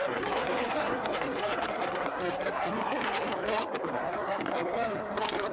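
Steady distant roar of an F-16 fighter jet's engine during a flying display, mixed with wind buffeting the microphone.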